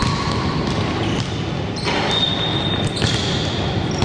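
Youth basketball game in play: sneakers squeaking sharply on the court several times, with the ball bouncing and a background of voices.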